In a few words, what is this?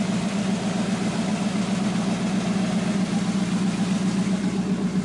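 truck engine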